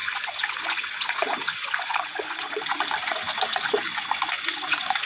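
Water trickling into a small stream, a steady light splashing full of small drips.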